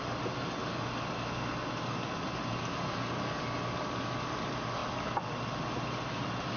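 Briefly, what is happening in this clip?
Steady rushing hiss and hum with a few faint tones held throughout, broken by a few isolated sharp clicks.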